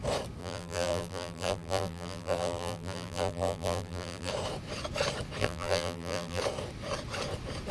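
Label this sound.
knife scraping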